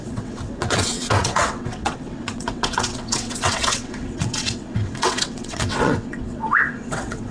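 Irregular clicks, taps and crinkles of a cardboard card box being opened and foil-wrapped trading-card packs being handled and set down on a table, with one short rising squeak about six and a half seconds in.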